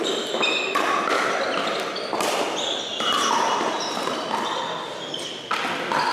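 Pickleball paddles striking a perforated plastic ball in a rally: sharp pocks a second or more apart, each followed by a ringing echo in a large hall.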